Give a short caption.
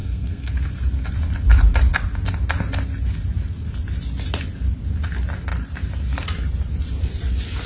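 Woodchuck eating leafy greens: a run of faint crunching and soft tearing sounds with occasional rustles, over a low steady hum.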